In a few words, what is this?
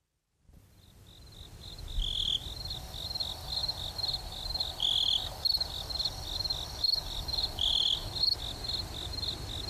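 cricket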